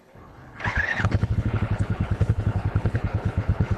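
Motorcycle engine catching a little under a second in, then idling with a fast, even pulse.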